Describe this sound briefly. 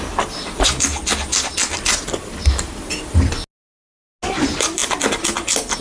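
Close-miked eating sounds: fingers squishing and mixing basmati rice with curry on a plate, with chewing and small clicks and smacks.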